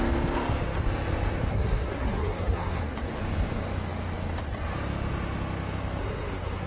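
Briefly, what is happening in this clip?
KTM 890 Adventure's 889 cc parallel-twin engine running steadily.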